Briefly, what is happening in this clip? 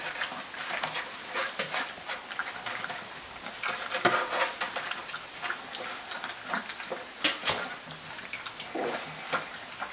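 Young golden retriever puppies eating from metal bowls and scrambling over a wooden plank and wood shavings: an uneven patter of small clicks and rustling.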